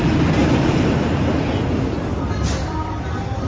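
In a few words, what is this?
roller coaster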